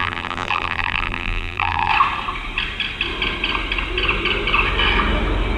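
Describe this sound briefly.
Swiftlet calls: a faint, dense twittering of rapid clicking chirps.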